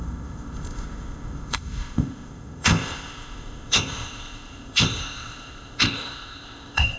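Hammer blows on the end of a pipe driver, about seven strikes roughly a second apart, each with a short metallic ring. The blows are driving the bearing assembly into a Hale fire pump's housing.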